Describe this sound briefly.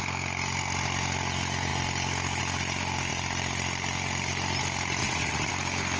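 Diesel farm tractor engine running steadily as the tractor tills dry ground with a cultivator.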